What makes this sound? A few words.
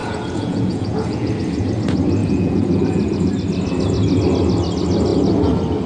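dog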